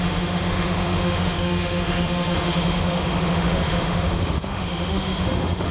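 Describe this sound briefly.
DJI Phantom quadcopter's four motors and propellers whining loudly and steadily, heard up close from the camera on the drone.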